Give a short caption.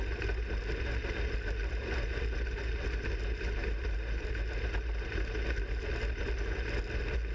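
360 sprint car's methanol-burning V8 engine running at a steady pitch, heard from inside the cockpit through an in-car camera, with a heavy low rumble.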